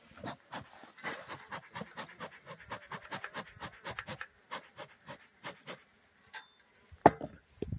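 Bee smoker's bellows pumped by hand in quick, breathy puffs, several a second. About six and a half seconds in comes a sharp knock, followed by a few low thumps.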